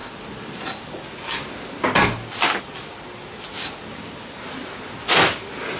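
Kitchen knife trimming sinew off a piece of raw beef, with a few short clicks and scrapes as the blade meets the cutting board. Two of the clicks are much louder than the rest.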